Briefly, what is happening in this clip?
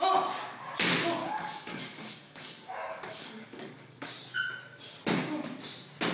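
Boxing gloves landing in sparring: a long irregular run of sharp punch impacts on gloves, headgear and body, some in quick twos and threes.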